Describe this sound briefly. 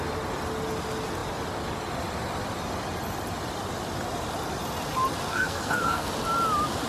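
Steady outdoor city street noise, a rumble of traffic.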